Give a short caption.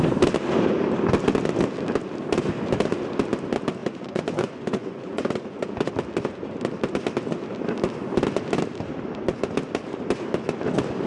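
Fireworks finale: a dense, continuous barrage of aerial shells bursting.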